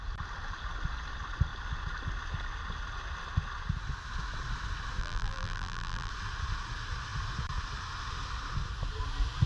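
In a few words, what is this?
waterfall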